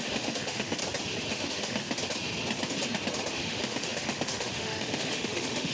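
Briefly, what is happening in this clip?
The August Kranti Tejas Express, hauled by an electric locomotive, approaches at speed.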